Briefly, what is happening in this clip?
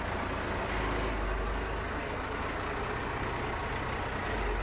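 Allis-Chalmers 7045 tractor's diesel engine running steadily close by as the tractor moves about, with a deep uneven rumble from wind on the microphone.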